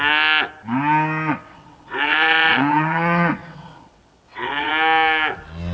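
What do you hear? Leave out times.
Zebu cattle mooing.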